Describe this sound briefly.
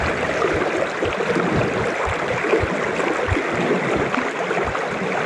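Fast-flowing spring-fed river rushing past the bank: a steady, even rush of water, with occasional soft low bumps.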